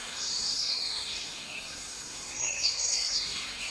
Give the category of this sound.
Soundscapes > Nature